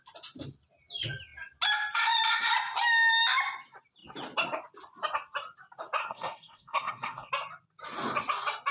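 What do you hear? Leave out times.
Pelung–Bangkok crossbred chickens clucking and calling continuously.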